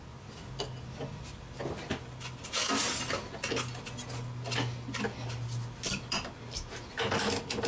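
Metal clicks and clinks of hand tools against a lathe's quick-change tool post while a tool holder is handled and clamped with a wrench, with busier clattering about two and a half seconds in and again near the end.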